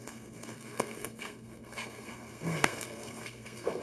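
Clear plastic packing material crinkling and rustling as it is handled, with scattered sharp crackles; the sharpest snap comes a little before three seconds in.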